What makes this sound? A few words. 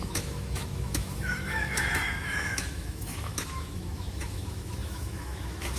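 rooster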